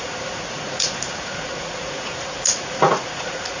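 Small paper craft pieces and mini foam adhesive dots handled and pressed onto a paper box: a few faint, sharp clicks and ticks, one about a second in and a small cluster near three seconds.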